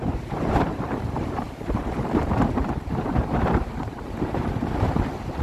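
Strong wind buffeting the microphone in gusts over storm waves crashing and surging on a rocky shore.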